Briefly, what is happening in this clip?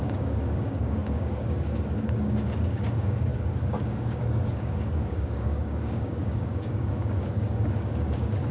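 Cabin noise of a moving coach bus.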